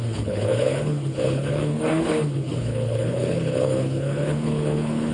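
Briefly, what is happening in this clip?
Ford Escort RS2000 Mk6's 16-valve four-cylinder engine heard from inside the cabin under hard racing load.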